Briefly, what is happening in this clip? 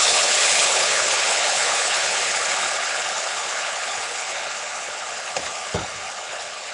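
Coconut cream sizzling with a steady hiss as it is poured into a hot ceramic-coated frying pan, the hiss slowly fading as it cooks down to split its oil.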